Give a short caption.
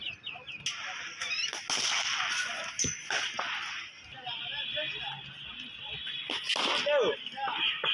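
Cricket bat striking the ball in a practice net.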